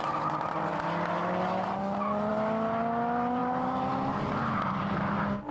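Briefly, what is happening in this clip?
Nissan Skyline GT-R engines under hard acceleration. The engine note climbs steadily in pitch through three long pulls, each broken off suddenly before the next starts lower, like upshifts.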